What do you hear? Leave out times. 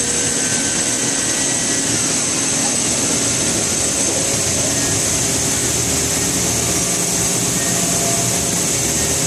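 Haas MDC500 CNC machining center running: a loud, steady hiss with faint humming tones that come and go.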